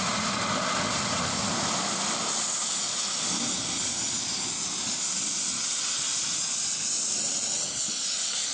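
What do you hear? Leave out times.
Steam hissing steadily from the open cylinder drain cocks of GWR Castle-class 4-6-0 no. 4079 Pendennis Castle.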